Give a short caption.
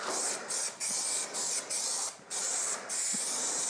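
Aerosol spray-paint can spraying: a quick run of short bursts.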